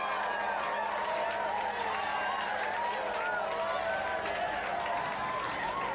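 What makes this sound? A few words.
crowd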